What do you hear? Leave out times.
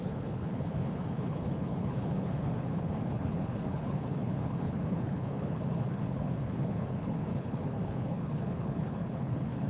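Steady low cabin noise of a Boeing 777-200ER in flight, the even drone of engines and airflow heard from inside the cabin.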